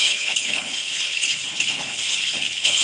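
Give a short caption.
Chopped onion, green pepper and tomato sizzling steadily in hot oil in a metal wok, with a flat metal spatula scraping and clicking against the pan as the vegetables are stirred.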